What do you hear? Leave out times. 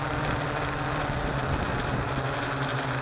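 Hexcopter's electric motors and propellers droning, picked up by the camera riding on the craft.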